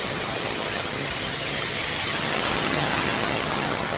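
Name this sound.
ocean waves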